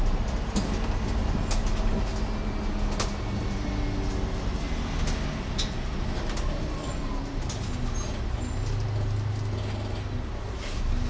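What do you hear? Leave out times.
Iveco Urbanway 12 natural-gas city bus heard from inside, its engine running and changing pitch as it drives.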